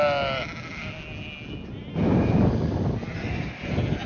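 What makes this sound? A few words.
sheep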